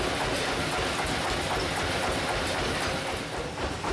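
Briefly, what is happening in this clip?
Band sawmill machinery running with a steady, rhythmic clatter.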